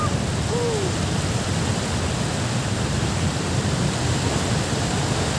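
Steady outdoor beach noise: wind rushing over the microphone, with low gusting rumble, mixed with the wash of distant surf. A few faint, short calls sound in the first second.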